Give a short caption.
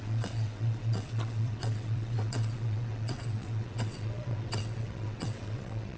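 A machine hums steadily with a light, regular ticking.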